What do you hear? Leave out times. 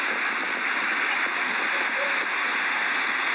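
Steady rushing of Niagara Falls, the continuous noise of a great mass of falling water.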